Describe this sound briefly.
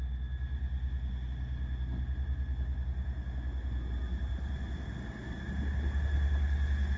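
ScotRail Class 158 diesel multiple unit approaching along the platform: its diesel engines drone low under a steady high-pitched whine.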